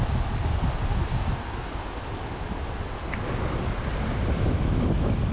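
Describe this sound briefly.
Wind buffeting the microphone in uneven gusts over a steady wash of surf.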